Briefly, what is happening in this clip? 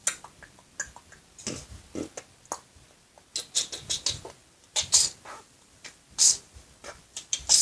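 Lego bricks being handled.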